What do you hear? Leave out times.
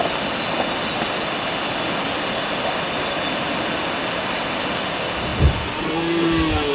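Red stag roaring during the rut.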